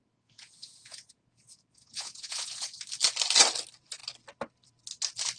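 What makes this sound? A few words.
foil wrapper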